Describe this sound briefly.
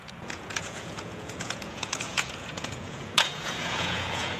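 Aggressive inline skate wheels rolling and clacking on concrete.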